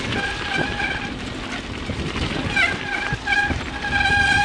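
Bicycle brakes squealing in on-and-off pulls, a steady high whine, the longest pull near the end, over the rumble and knocks of tyres on a loose gravel trail.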